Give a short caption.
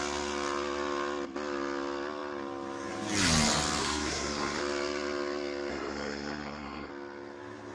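Racing motorcycles going past at full speed on a closed road.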